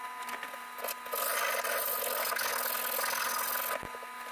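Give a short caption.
Hand work on a wooden axe handle clamped in a bench vise: scattered clicks and knocks of handling.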